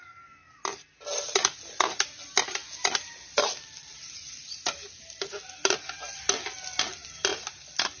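Chopped red onions sizzling in a stainless steel wok, with a metal ladle stirring and clinking against the pan about twice a second. The sizzle starts about a second in.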